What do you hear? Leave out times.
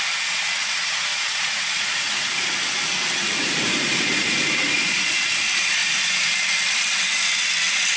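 Battery-powered Plarail toy E1 Series MAX Shinkansen running along plastic track, its small electric motor and gears running steadily. It grows louder as the train approaches.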